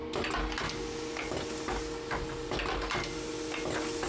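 Stick fan assembly machine running its cycle: repeated sharp clacks and knocks from its moving parts over a steady hum, with a high hiss that starts and stops every second or two.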